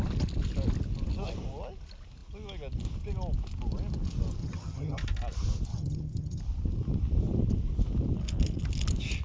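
Wind rumbling on the camera's microphone, with short muffled voices from about one and a half to three and a half seconds in. The rumble cuts off suddenly just before the end.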